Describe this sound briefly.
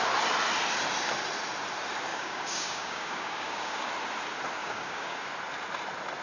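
Airbus A321 airliner on landing approach passing low overhead.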